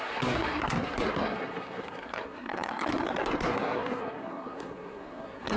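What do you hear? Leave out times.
Aerial firework shells bursting overhead in irregular volleys of sharp bangs, with a couple of lulls between the heavier volleys.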